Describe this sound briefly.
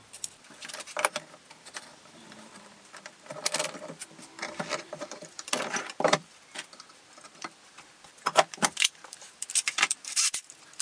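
Cordless drill boring pocket holes in wooden boards through a clamped pocket-hole jig: short bursts.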